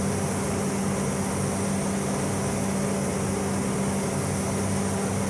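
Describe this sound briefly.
Automotive paint spray booth's ventilation fans running: a steady hum with a rush of moving air that does not change.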